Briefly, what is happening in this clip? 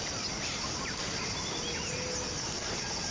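Steady, finely pulsing high chorus of insects.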